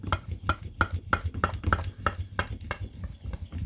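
Small Proxxon bench mill running faintly with a low hum and a light, regular ticking, about three ticks a second.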